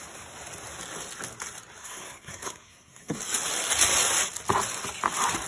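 Tissue paper and packaging wrap crinkling and rustling as they are handled and pulled back in a cardboard box. It gets louder about three seconds in.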